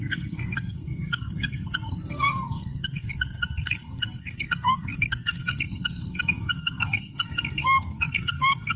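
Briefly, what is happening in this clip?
Female common quail calling: short, quick notes repeated in runs of several, over and over, with a steady low rumble underneath.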